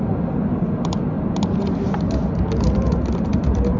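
Typing on a computer keyboard: quick, irregular key clicks start about a second in and keep going, over a steady low background hum.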